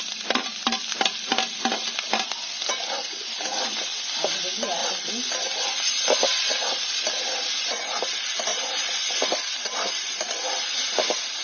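Flat metal spatula stirring and scraping snails in their shells with potatoes and tomato in a metal wok, with frequent clinks and scrapes over a steady sizzle of frying.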